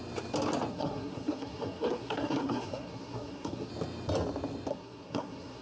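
Hands handling and fitting small plastic dishwasher filter parts and vent caps: a series of irregular plastic clicks and knocks, the loudest about four seconds in.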